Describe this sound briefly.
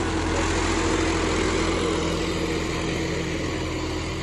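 John Deere 5075E tractor's diesel engine running steadily under load while pulling a mouldboard plough through the soil.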